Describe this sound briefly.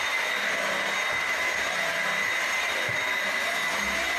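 Dyson cordless stick vacuum running with a steady high whine and hiss as its head is worked over pool table cloth.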